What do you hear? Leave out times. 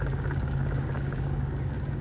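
Inside the cab of a moving truck.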